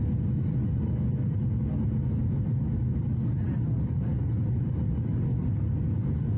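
Steady low rumble of an airliner's turbofan engines and rushing air, heard inside the passenger cabin during the descent on approach, with a faint steady hum above it.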